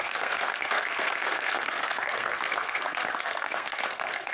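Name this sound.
audience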